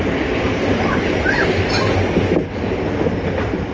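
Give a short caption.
Yokohama Municipal Subway 3000A-series train running through a tunnel.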